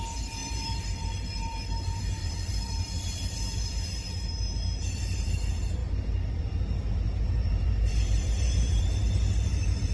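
Wheeling & Lake Erie freight train passing close by: the last diesel locomotives go past, then tank cars and gondolas roll by with a deep rumble. A high, steady wheel squeal from the curve runs over it, and the rolling rumble grows louder toward the end.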